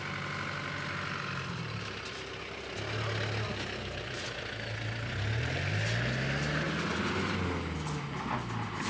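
Mahindra Jayo DI3200 light truck's diesel engine pulling away. Its pitch climbs as it accelerates about halfway through, then drops near the end.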